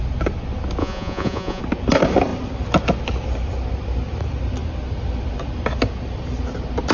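Plastic lid of a Gen-U-Bin storage bin on a scooter being flipped open and snapped shut by hand: a sharp click about two seconds in, a few lighter taps, and a quick double snap near the end, over a low background rumble.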